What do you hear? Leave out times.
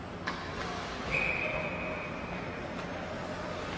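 Ice hockey play in an indoor rink.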